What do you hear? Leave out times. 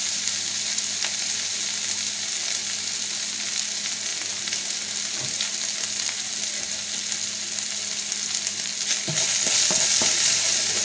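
Diced lardons and onion sizzling steadily in a non-stick frying pan as they brown, nearly done.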